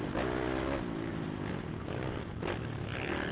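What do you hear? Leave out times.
Pit bike's single-cylinder four-stroke engine revving hard and backing off repeatedly as it races around a dirt track, heard from the rider's helmet, with wind buffeting and rattles from the rough ground.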